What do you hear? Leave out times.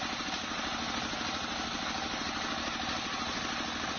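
Stationary single-cylinder diesel engine running steadily, driving a belt-driven table circular saw that is ripping a long waru log lengthwise, the blade hissing through the wood.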